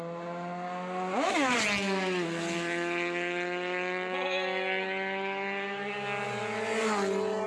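Sport motorcycle engines running at high revs as the bikes race past close by. The note rises and then drops sharply as a bike goes by about one and a half seconds in, and again near the end, while other engines keep droning steadily.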